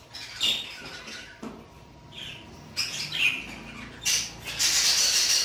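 Budgerigar calling: a few short high chirps, then a burst of fast, scratchy warbling chatter near the end.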